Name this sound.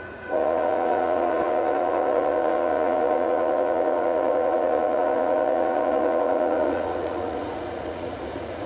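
train horn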